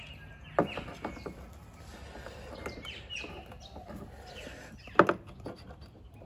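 Birds calling in the background, short gliding chirps. A few sharp clicks and knocks cut through, the loudest about four and a half seconds in.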